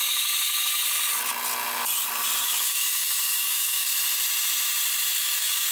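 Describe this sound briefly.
Bench belt sander running with a metal disc held against its belt, a loud steady grinding hiss that eases briefly a few times as the piece is shifted.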